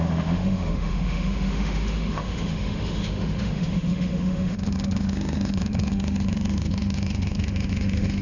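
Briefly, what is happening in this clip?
Rear-mounted Honda H22A four-cylinder engine of a Mini race car driven hard on track, heard from on board. It starts abruptly and runs loud and steady.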